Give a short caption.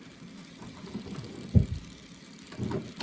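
Steady low hum of an N scale model train running along the layout track.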